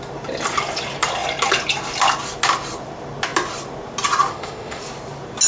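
Last of the yogurt being scraped and tapped out of a plastic yogurt cup into a blender cup: a run of short scrapes and light knocks, with a sharper clatter near the end.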